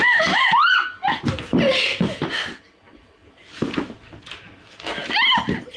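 A woman crying out and whimpering in fear, wavering cries that slide up and down in pitch with gasping, sobbing breaths between them. A sharp thump right at the end.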